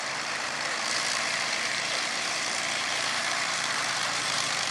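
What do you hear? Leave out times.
The four Rolls-Royce Merlin V12 engines of an Avro Lancaster bomber running steadily at taxi power.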